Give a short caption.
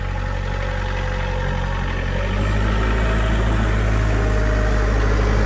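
Kioti compact tractor's diesel engine running, getting louder as the tractor drives up with its loader.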